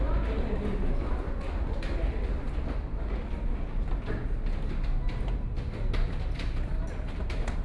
中正區黎明里, Taipei City - soundwalk
Pedestrian, Various shops voices, Walking through the underground mall, Walking through the station
Please turn up the volume a little
Binaural recordings, Sony PCM D100 + Soundman OKM II